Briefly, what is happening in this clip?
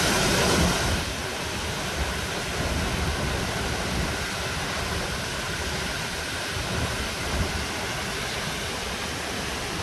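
Large waterfall in flood pouring into a river: a steady, heavy rush of falling and churning water.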